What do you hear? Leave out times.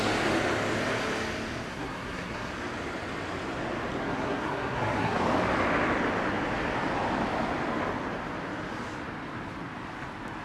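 Road traffic.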